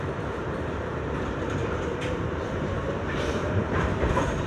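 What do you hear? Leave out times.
Inside an R62A subway car running through a tunnel: a dense, steady rumble of wheels on track that grows slowly louder as the train gathers speed.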